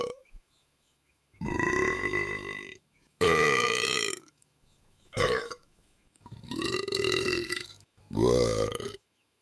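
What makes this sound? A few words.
burp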